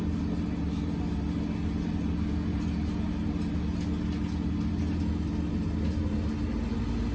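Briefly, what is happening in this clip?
Scania OmniCity city bus running, heard inside the passenger cabin, dominated by the drone of its loud engine cooling fan, which all but covers the engine.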